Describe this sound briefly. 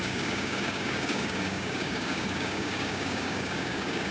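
New Holland combine harvester running steadily while cutting wheat: a constant drone of its engine and the header and threshing machinery.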